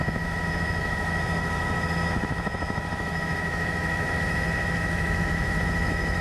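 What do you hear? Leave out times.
Turbine helicopter running at lift-off power: a steady high turbine whine over the rotor noise.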